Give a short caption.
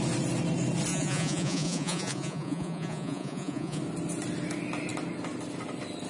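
Whirlpool refrigerator running with a steady hum, just after its defrost timer and bimetal were replaced.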